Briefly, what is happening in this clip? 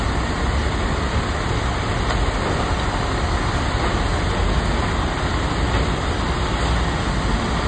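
Cat high-reach demolition excavator's diesel engine running steadily as a low, even rumble with no distinct crashes.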